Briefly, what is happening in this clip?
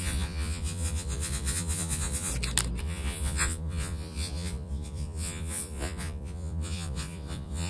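Knife blade whittling a block of poplar wood by hand: many quick, irregular scraping strokes, over a faint low hum.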